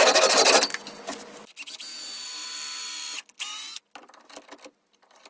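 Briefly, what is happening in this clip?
Power tools in short separate bursts.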